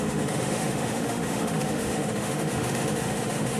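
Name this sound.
motorcycle engine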